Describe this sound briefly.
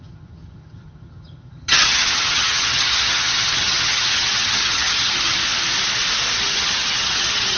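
Fire sprinkler head discharging during a flow test.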